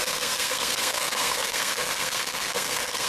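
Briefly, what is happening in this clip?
Catfish pieces sizzling steadily in hot oil with browned shallots in a pot. Scattered light clicks come from wooden chopsticks moving the fish against the pot.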